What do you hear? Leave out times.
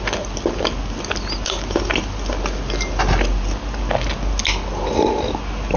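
Close-miked chewing of soft pancakes: wet mouth clicks and smacks at irregular moments.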